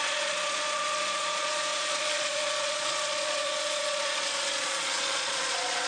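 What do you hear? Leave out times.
Peterson ASM swingblade sawmill with a 20 hp three-phase electric motor, sawing through a log: a steady whine over the hiss of the cut.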